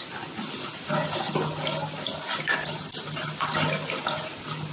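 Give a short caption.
Silicone spatula stirring milk and sugar in a pan: faint scrapes against the pan and small liquid sloshes.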